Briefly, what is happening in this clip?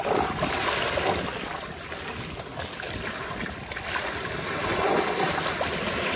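Ocean surf breaking on a sandy beach.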